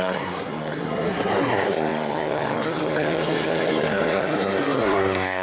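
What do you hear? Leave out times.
Several 50cc two-stroke racing minibikes (Honda NSR50 and NS50) running at high revs, their overlapping engine notes rising and falling as they accelerate, shift and back off through the corners.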